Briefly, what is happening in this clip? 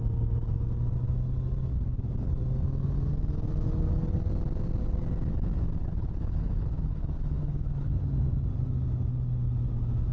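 Kawasaki ZZR1400's inline-four engine running at road speed with wind noise rushing over the microphone.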